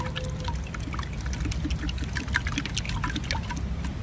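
Raw eggs being whisked with a metal fork inside a hollowed-out pumpkin: wet sloshing with quick, irregular clicks.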